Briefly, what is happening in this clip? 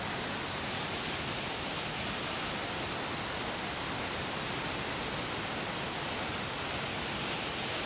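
Rushing water from river rapids below a waterfall.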